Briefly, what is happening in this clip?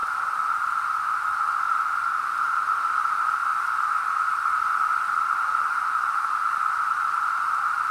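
Chorus of periodical cicadas: many insects calling together as one steady, unbroken drone.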